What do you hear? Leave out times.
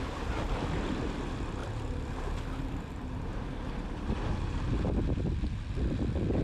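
Boat running at sea, with engine rumble and wind and water noise.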